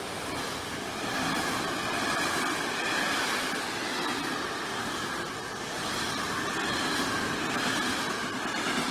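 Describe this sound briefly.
Freight train of covered sliding-wall wagons passing close at speed: a steady rumble and clatter of wheels on rail.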